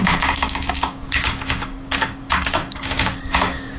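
Computer keyboard typing: irregular runs of quick keystrokes with short pauses between them.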